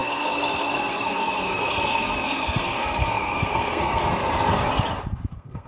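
Cordless drill running steadily under load into a metal mounting rail, a high whine that sags slightly in pitch before it stops suddenly about four and a half seconds in.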